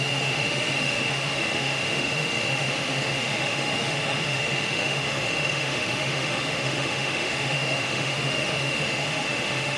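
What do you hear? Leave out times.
CES liquid-nitrogen spiral freezer running: a steady machine hum and hiss from its fans and belt drive.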